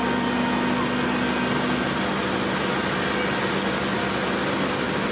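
Diesel engine of an Iveco Magirus turntable ladder truck running steadily to power the raised ladder, with a dense hum that steps down a little in pitch about two seconds in.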